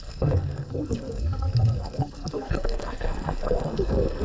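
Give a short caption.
Water moving and gurgling around an underwater camera, heard muffled, with two louder spells of bubbling and churning.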